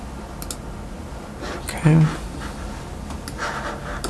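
A few faint, sharp clicks, two close together early on and a couple more near the end, in a quiet room.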